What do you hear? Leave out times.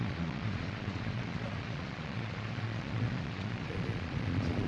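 Torrential rain falling steadily: an even, unbroken hiss of a downpour.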